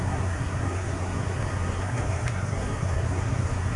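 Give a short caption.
Steady low electrical hum and hiss of recording background noise.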